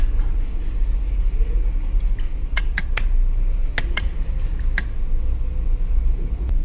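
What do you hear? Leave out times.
Electromechanical relays clicking irregularly as they switch the Blinkenlights installation's lamps on and off, sometimes singly and sometimes in quick runs of several clicks, over a steady low hum.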